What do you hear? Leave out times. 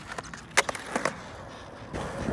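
Skateboard rolling on a concrete bowl with a run of sharp clacks as the trucks hit and stall on the coping during an axle stall to fakie.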